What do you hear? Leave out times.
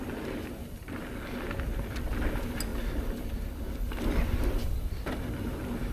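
Trek Rail electric mountain bike rolling down a rough, rocky trail: steady tyre and trail noise over a low rumble, with a few sharp clicks and rattles from the bike.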